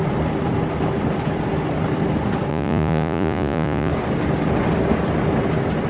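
Steady noise of heavy wind and rain on a fifth-wheel trailer during a hurricane, with a steady low hum underneath and faint scattered ticks.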